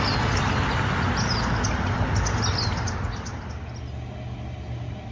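Outdoor ambience: a steady low rumble of traffic, with a few short bird chirps. The rumble drops away about three and a half seconds in, leaving a fainter steady hum.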